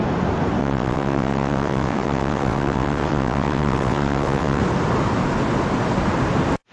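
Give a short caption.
Big river rushing and churning, a steady noisy roar of water.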